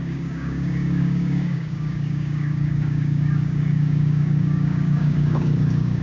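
Steady low motor hum, shifting in tone about one and a half seconds in.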